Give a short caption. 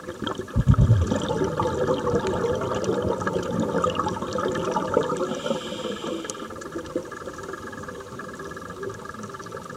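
Scuba diver's regulator breathing underwater.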